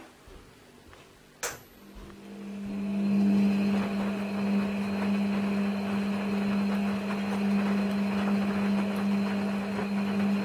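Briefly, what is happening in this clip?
Front-loading washing machine's drum motor turning the wash: a click.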